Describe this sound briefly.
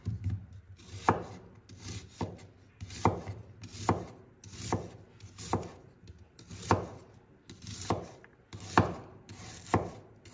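Kitchen knife slicing a raw onion on a bamboo cutting board.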